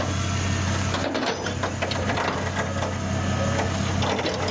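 Flatbed tow truck winching a car up its ramp: a steady low drone from the truck's winch drive, with many irregular cracks and snaps as the car moves.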